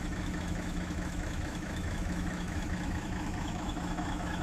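An engine idling steadily, a low, even hum with no change in speed.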